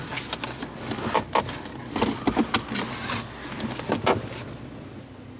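Irregular soft clicks and rustles from movement and handling inside a car, dying away about four seconds in, leaving a low steady cabin hum.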